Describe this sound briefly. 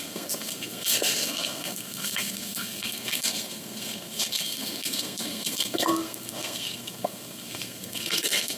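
Liquid heating in a glass vessel, crackling and popping irregularly as bubbles form and rise, with a few louder pops over a faint low hum.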